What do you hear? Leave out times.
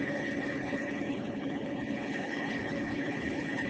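A ferry's engine running steadily under way: a constant drone with several steady pitched tones over a wash of noise.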